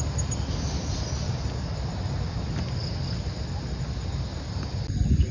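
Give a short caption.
Forest insects: a steady high-pitched drone.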